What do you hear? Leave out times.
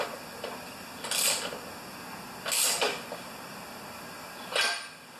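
Ratchet tightening a new spark plug into a Honda mower engine.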